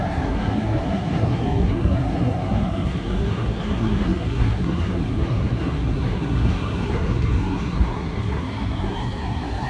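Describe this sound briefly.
New York City subway train pulling into a station and slowing: a loud, steady rumble of wheels on rail.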